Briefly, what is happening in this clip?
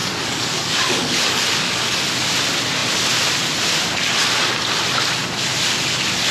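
Wind buffeting the microphone as a steady rushing noise, with the crinkle and rustle of a thin plastic trash bag being handled.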